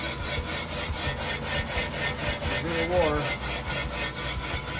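Rottler cylinder boring bar cutting a Chrysler 318 cylinder bore oversize, a steady metal-cutting rasp with an even rhythm of about five ticks a second.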